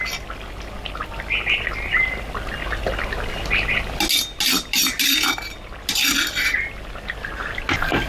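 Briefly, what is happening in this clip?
A long steel ladle clinking and scraping against a large karahi as mutton curry is stirred, in irregular clusters of sharp clicks.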